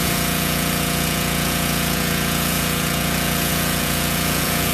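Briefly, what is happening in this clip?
Yamaha PowerStroke 3100 PSI gas pressure washer running steadily while its wand sprays a hissing jet of water.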